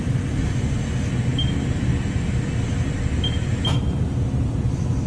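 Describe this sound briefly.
Haas VF-3SS vertical machining center running with a steady low hum from its motors and fans.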